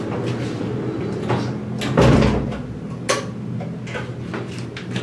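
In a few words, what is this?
door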